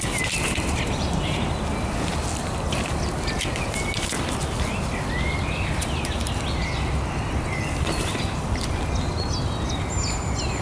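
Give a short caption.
Outdoor background: a steady low rumble with small birds chirping on and off throughout.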